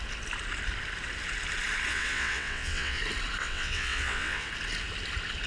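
Rushing water of a river rapid around a kayak, a steady hiss, with a low rumble on the microphone and a few faint ticks.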